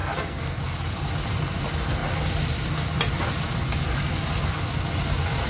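Wooden spoon stirring chicken adobo in a pot, with a few light knocks and scrapes of the spoon against the pot, while the soy-and-vinegar sauce sizzles steadily over the gas flame.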